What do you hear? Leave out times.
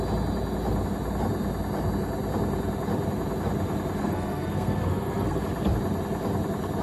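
Gorenje UseLogic front-loading washing machine running a spin-only cycle: steady motor hum and drum rumble, with a few short knocks.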